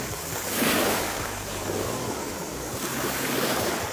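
Shallow seawater washing and splashing around a person paddling along the bottom, a steady rushing hiss that surges about a second in.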